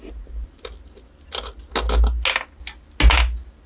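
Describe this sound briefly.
Hand tools working on the parts of an old scale during disassembly: scattered sharp clicks and knocks, with short runs of scraping and rattling.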